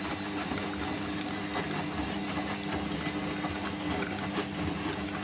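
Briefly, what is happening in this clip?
Hotpoint front-loading washing machine tumbling its drum during a deep rinse: a steady motor hum under water sloshing and splashing through the laundry.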